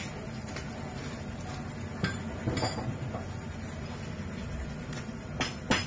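Light metallic clinks of small motorcycle crankshaft overhaul parts being handled and set down: a few scattered clinks, then a quick run of about five sharper ones near the end.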